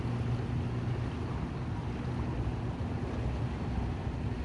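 Turbine discharge water churning and boiling up below a hydroelectric dam: a steady rushing rumble with a low steady hum underneath.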